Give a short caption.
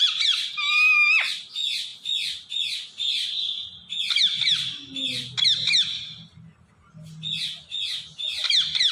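Indian ringneck parakeet calling in rapid runs of short, high, downward-sweeping chirps.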